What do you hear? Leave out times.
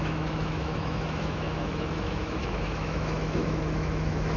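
Steady hum and rush of an underground MRT platform, with an SMRT C151B train standing at the platform, doors open. A low hum comes and goes, with scattered light clicks and footsteps.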